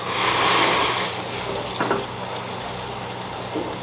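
Glutinous rice sizzling on a hot stone plate over a gas burner as it is pressed into a scorched-rice crust (nurungji), loudest for about the first second and a half. A single knock about two seconds in, over a steady low hum.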